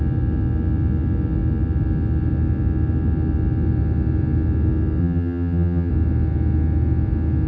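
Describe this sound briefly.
Boeing 737-800's CFM56 turbofan engines heard from inside the cabin while the jet climbs after takeoff: a steady low rumble with several steady whining tones over it.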